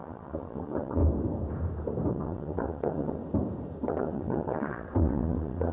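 Distant gunfire and explosions from urban fighting: a continual crackle of shots, with two heavier booms about one and a half seconds in and near five and a half seconds in.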